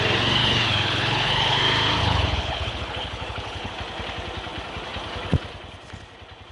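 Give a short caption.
Small motorcycle engine running as the bike rides up and pulls in.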